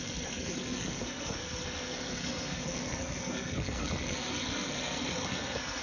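Motorboat engine running steadily under load while towing a parasail, mixed with the rush of wind and water at speed.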